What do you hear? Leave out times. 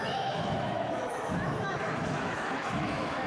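A basketball bouncing on a gym floor as children dribble during a game, ringing in a large hall over a steady background of voices.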